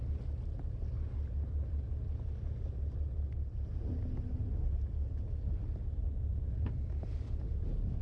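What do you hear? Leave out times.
Wind buffeting the microphone as a steady, low, fluttering rumble.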